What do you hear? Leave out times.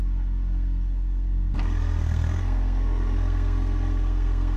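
John Deere 1025R compact tractor's three-cylinder diesel engine running steadily as the tractor pushes its loader bucket through loose soil.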